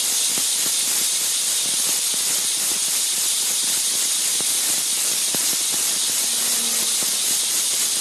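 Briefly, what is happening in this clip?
Angle grinder disc grinding across the steel of a knife blade made from a brush-cutter blade, a steady, loud hiss.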